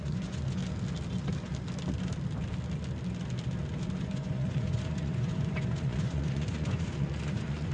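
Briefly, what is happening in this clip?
Steady low rumble of a car's engine and tyres on a wet road, heard from inside the cabin, with scattered light ticks of rain on the windscreen.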